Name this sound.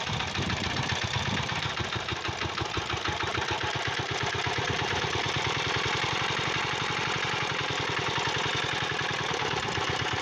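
tractor engine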